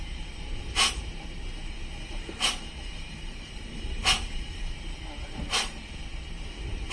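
Model steam locomotive's DCC sound decoder playing short steam hisses through its small speaker, regular, about one every second and a half, with the locomotive standing still.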